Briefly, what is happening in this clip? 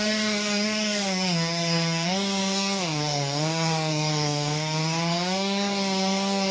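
Two-stroke chainsaw running at high revs, sawing into a dead standing tree.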